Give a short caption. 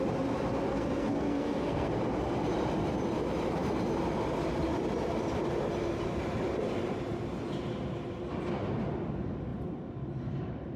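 London Underground 1973 Stock Piccadilly line train standing at the platform.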